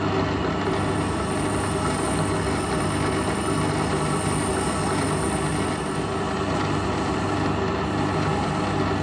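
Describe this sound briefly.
Drill press running with a brass wire wheel brush scrubbing rust off an old HAZET open-end wrench held against it by hand. A steady motor hum, with a high scratchy hiss that comes and goes as the wrench is pressed on and turned against the wire.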